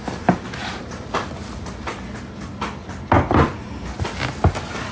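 Light taps and knocks of things being handled and set down on a kitchen countertop, with two louder knocks in quick succession about three and a half seconds in.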